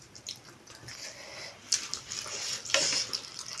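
Close eating sounds: chewing and mouth smacking, with a few small clicks.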